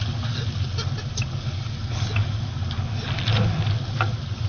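A sailing yacht's inboard engine running steadily as the boat motors under bare poles, a low even drone with scattered light ticks over it.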